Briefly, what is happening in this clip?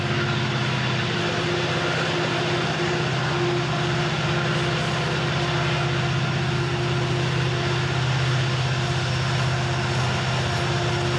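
A loaded coal train climbing a grade: hopper cars rolling past close by over a steady diesel locomotive drone.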